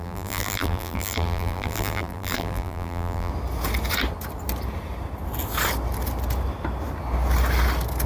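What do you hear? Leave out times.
Metal jointer scraping through fresh mortar joints between bricks as the joints are struck, in short, irregular strokes, with a low steady rumble underneath.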